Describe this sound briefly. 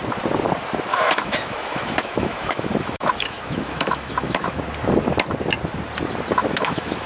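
Cleaver chopping raw chicken on a wooden chopping block.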